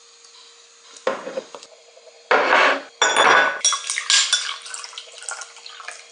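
Coffee poured from above into a glass mug over an ice cube, in a few short separate pours about a second in, two seconds in and three seconds in, followed by a run of light clinks and cracks of ice against the glass.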